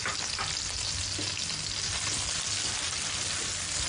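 Sliced onions sizzling in hot oil in a stainless-steel wok, with a spatula stirring through them near the end.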